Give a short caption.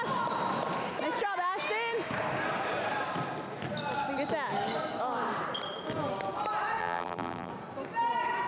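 Basketball game sounds in a school gym: a ball bouncing on the hardwood floor, sneakers squeaking as players run, and overlapping shouts from players, coaches and spectators, all echoing in the hall.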